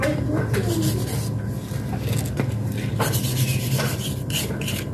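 Hand scrubbing or scraping on the oily parts of a motorcycle engine being cleaned: short, uneven rubbing strokes over a steady low hum.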